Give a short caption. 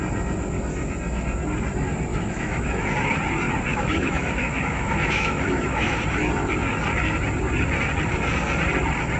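Lightsaber hilt's Legacy Veteran soundboard playing its hum and swing sounds as the light-blue blade is swung, swelling a few times, over steady insect chirping.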